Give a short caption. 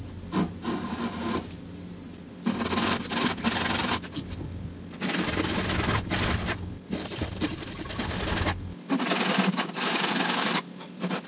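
Japanese crosscut pull saw cutting across an oak board, stroke after stroke with short pauses between them, sawing kerfs along marked lines to about 3/8 inch deep.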